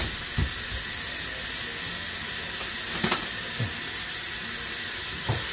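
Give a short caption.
Plastic-wrapped foam tray of raw chicken wings being handled and opened: a scattering of short crinkles and taps over a steady hiss.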